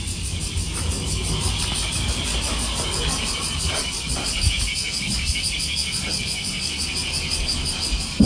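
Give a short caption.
Steady high chirring of insects, pulsing rapidly and evenly.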